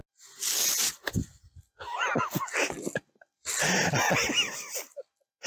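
A man's bursts of laughter and wordless exclamations, with a short sharp click just after the first burst.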